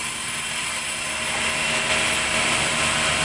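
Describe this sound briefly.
Large vertical band saw in a sawmill running and cutting lengthwise through a log, a loud, steady machine noise with a few held tones.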